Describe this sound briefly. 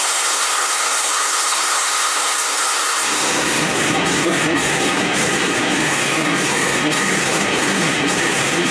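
Aerosol spray paint hissing from a rattle can in repeated spurts, over the steady running of a box fan used as a paint exhaust.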